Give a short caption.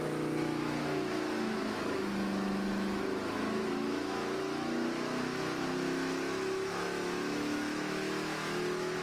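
LS 427 cubic-inch V8 crate engine running under load on an engine dyno during an RPM sweep test. It revs steadily upward from about 1,500 to over 5,000 rpm, the pitch climbing throughout.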